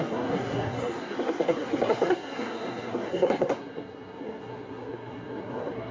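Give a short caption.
NJ Transit passenger coaches rolling past close by, their wheels clattering on the rails over a rolling rumble.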